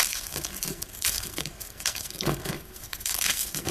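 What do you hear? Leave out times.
Dyed gym chalk blocks being broken and crushed by hand: a dense run of crisp crunches and crumbling crackles.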